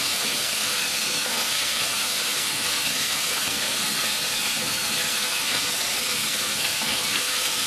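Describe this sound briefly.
Whole tilapia deep-frying in hot oil: a steady, even sizzle.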